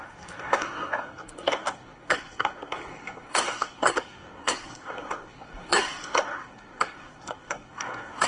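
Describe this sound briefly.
Small metal shock-absorber parts clinking and rattling in a metal tray as it is carried.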